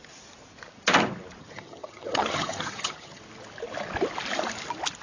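Canoe paddles dipping and pulling through river water in splashing, swishing strokes, with one sharp knock about half a second in.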